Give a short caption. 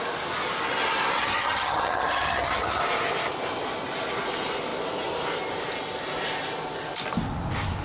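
Hand deburring tool's blade scraping the edges of small freshly turned metal standoffs: a hissing scrape with faint squeals. Light clicks of the part and tool are heard now and then.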